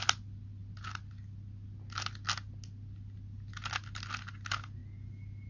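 Plastic layers of a smart speed cube being turned, in four short clusters of clicking and scraping turns.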